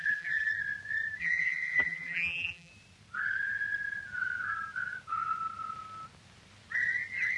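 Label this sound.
whistling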